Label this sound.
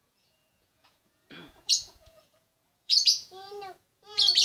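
lovebird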